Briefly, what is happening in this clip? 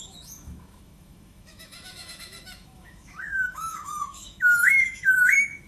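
Caged laughingthrush (poksay) singing.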